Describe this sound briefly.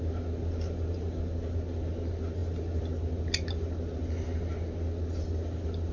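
Whittling knife making small cuts in a wooden frog carving.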